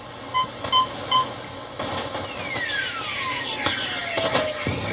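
Shortwave broadcast audio from a Collins R390 receiver: three short, evenly spaced beeps, then a long whistle sliding down in pitch over rising static hiss. A faint steady high tone runs underneath.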